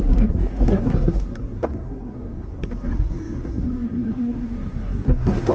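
Scania timber truck's diesel engine running steadily, with repeated knocks and clatter over it, loudest about half a second in and again near the end.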